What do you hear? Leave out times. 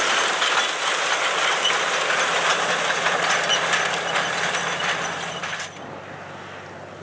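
Close-up hiss and rattle of a disk ripper's disk gangs slicing through corn stalks and soil.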